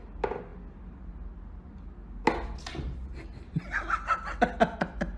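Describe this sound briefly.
Wooden whack-a-mole cat toy knocking as its wooden pegs are pushed and paws strike the box. A few single knocks.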